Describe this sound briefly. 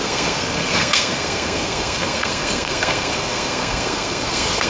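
Sharp clicks and knocks of a tripod being extended and a large-format bellows camera being mounted on it.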